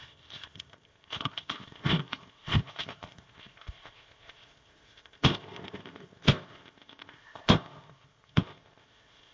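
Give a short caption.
Samsung refrigerator running with a steady low hum and a thin high whine, with irregular sharp clicks and knocks scattered throughout.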